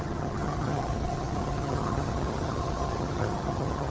coot, traffic noise of the motorway in the background
the city, the country & me: july 7, 2001
Breezanddijk, The Netherlands